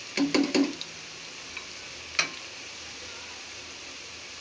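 Spatula knocking against the pan while stirring onions frying in oil: a quick run of three or four knocks about half a second in and a single knock a couple of seconds later, over a faint steady sizzle.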